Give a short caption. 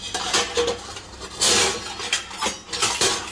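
Stainless steel pots, a mesh strainer, ladles and plates clinking and clattering against each other as they are handled in a dishwasher rack during unloading. Irregular metallic knocks.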